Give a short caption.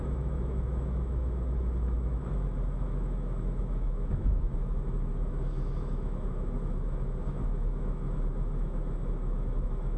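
Car driving along a road, heard from inside the cabin: a steady low engine and road rumble whose pitch shifts a couple of times as the speed changes.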